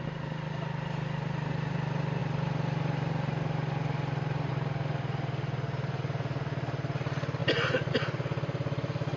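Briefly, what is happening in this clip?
Motorbike engine of a tuk-tuk running steadily on the move, with street traffic around it.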